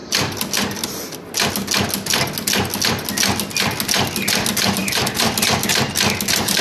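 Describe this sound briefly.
Typewriter keys being struck in typing.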